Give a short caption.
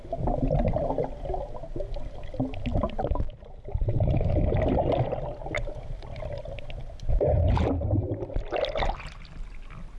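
Muffled underwater gurgling and sloshing of water around a submerged camera as it is moved under and through the surface, in irregular surges, with scattered knocks.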